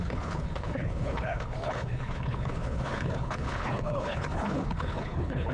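Skateboard wheels rolling over rough, cracked asphalt, a steady rumble broken by many sharp clacks of boards on the ground.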